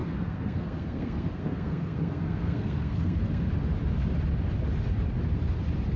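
Freight train passing close, a GE diesel locomotive's engine making a loud, steady low rumble over the noise of the train on the rails.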